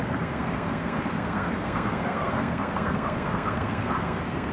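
Steady outdoor background noise, with a run of faint, short, repeated bird calls starting about one and a half seconds in.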